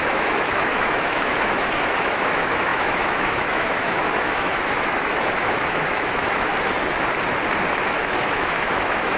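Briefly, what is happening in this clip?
Crowd applauding.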